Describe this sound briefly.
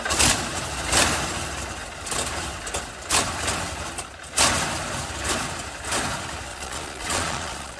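Brutus's 47-litre BMW V12 aircraft engine starting from cold.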